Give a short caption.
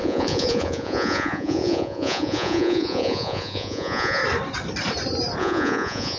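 Many domestic pigeons cooing, their low coos overlapping and repeating.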